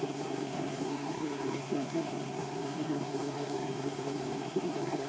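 Steady hum of a portable induction hotplate running at full power, with the hiss of water in a saucepan heating to just short of the boil, small bubbles rising.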